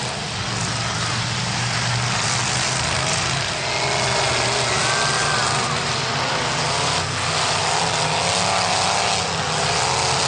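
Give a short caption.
Several demolition derby cars and pickups racing on a dirt track, their engines overlapping and revving up and down in a steady loud roar.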